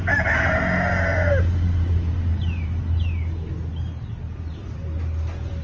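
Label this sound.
rooster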